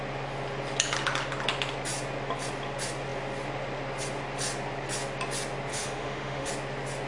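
Aerosol spray-paint can (rattle can) sprayed in short, light bursts, dusting camouflage paint through a mesh net: a quick cluster of hisses about half a second in, then a string of about a dozen brief puffs roughly every half second. A steady low hum runs underneath.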